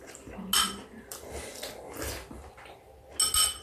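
Metal spoon clinking against a ceramic bowl while eating: one ringing clink about a second in, then a quick cluster of several clinks near the end.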